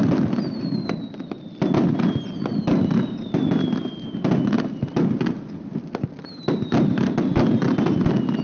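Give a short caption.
Fireworks display.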